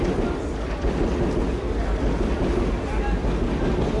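Paris Métro train passing on the elevated viaduct overhead, a steady low rumble.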